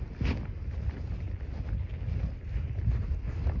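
Wind buffeting the action-camera microphone, a gusty low rumble, with a brief knock about half a second in.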